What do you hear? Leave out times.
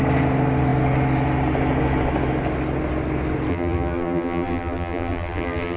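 Steady drone of a light propeller airplane's engine passing overhead, slowly fading.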